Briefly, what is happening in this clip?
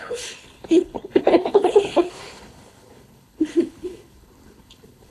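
Cats meowing several times.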